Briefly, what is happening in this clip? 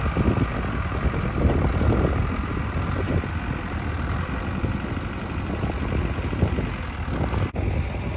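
New Holland TT75 tractor's diesel engine running steadily under load, pulling a three-disc plough through dry soil.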